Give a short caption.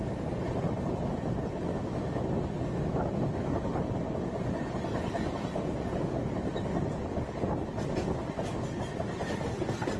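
Passenger train running at speed, heard from aboard: a steady rumble of wheels on the track.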